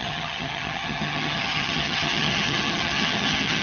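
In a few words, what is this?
steam locomotive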